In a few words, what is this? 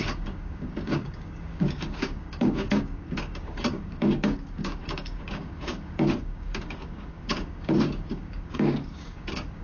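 hand tools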